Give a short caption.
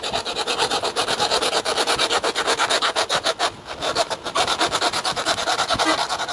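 Fast, rasping strokes of a plastic bottle neck being cut through.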